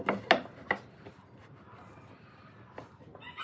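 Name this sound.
rooster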